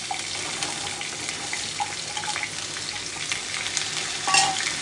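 Sliced ivy gourd (tendli) sizzling in a little hot oil in a kadhai, just tipped in from a steel bowl, with a steady hiss, a few small clinks and a single knock near the end.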